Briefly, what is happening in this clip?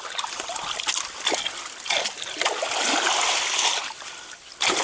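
Creek water splashing and sloshing as people wade and drag logs and brush with long-handled hoes, with irregular sharp splashes and knocks.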